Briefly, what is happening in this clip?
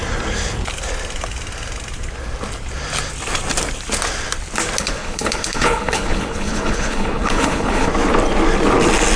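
Mountain bike ridden over a dirt forest trail: tyres rolling on packed earth, with rattles and a few sharp knocks from the bike over bumps.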